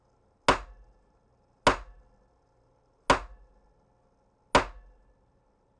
Sound effects > Objects / House appliances
OBJMisc-Blue Snowball Microphone, CU Gavel, Hits, Auction, Judge, Courtroom Nicholas Judy TDC
Blue-brand, courtroom, foley, gavel, hit, judge